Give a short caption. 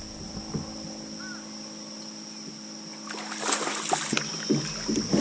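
Scattered knocks and clatter of fishing gear against a plastic fishing kayak.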